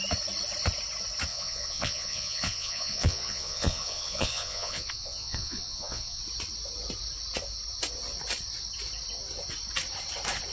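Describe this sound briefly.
Steady, faint, high-pitched insect drone, with scattered faint clicks and snaps.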